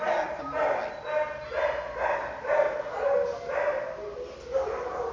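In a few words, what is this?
dog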